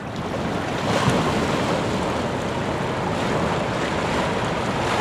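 Steady wash of waves and wind, rising out of silence in the first second.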